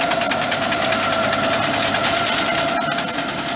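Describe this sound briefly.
Rigitrac SKH95 tractor's diesel engine running steadily under load, driving a boom-mounted Mense RP 8L rotary clearing shear cutting scrub. A steady high whine rides over the fast engine pulse.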